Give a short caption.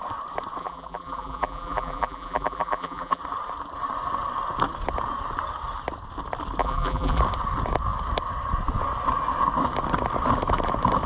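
Mountain bike descending a dirt singletrack strewn with dry leaves.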